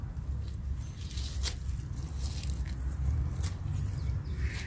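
Small scissors snipping spinach stems, a few sharp snips about a second apart. Near the end a bird starts calling repeatedly.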